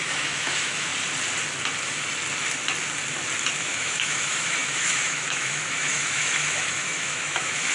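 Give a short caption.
Chopped onions sizzling and crackling in hot oil in a metal kadai, freshly added and frying towards light brown, stirred with a wooden spatula.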